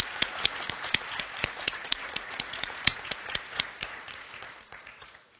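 An audience applauding, with a few loud, close hand claps standing out from the general clapping. The applause dies away about five seconds in.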